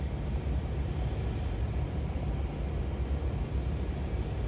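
Cabin noise of a light single-engine airplane on final approach, with the engine throttled back to idle and flaps at 30: a steady low rumble of engine, propeller and rushing air.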